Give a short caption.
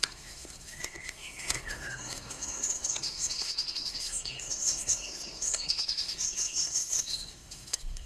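Songbird singing.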